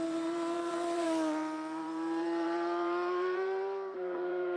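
Motorcycle engine held at high revs as the bike leans through a corner, its pitch sagging a little and then climbing. There is a brief dip and step in pitch about four seconds in.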